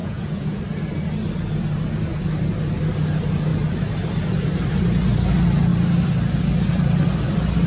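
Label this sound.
rumble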